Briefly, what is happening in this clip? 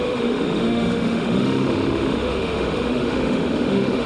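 Racing kart engine, newly fitted and being run in, running at a steady idle, mixed with the idling engine of the kart ahead.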